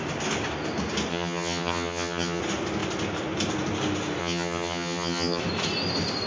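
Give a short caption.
Many computer keyboards being typed on at once in a room of typists: a dense, steady clatter of key clicks.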